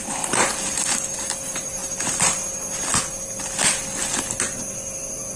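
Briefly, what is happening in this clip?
Black bubble-wrap parcel and its packing tape crinkling and crackling as fingers pick and peel at the wrapping, in sharp irregular clicks.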